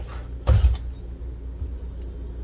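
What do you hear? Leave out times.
A knife cutting a fresh pineapple on a bamboo cutting board.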